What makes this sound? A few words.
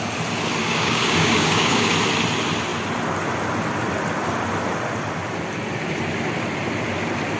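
stream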